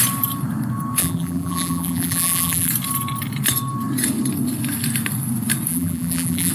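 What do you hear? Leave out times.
Twist tiller tines being dug and twisted into soil under dry leaf litter, with crunching, rustling clicks as the liriope clump is worked loose.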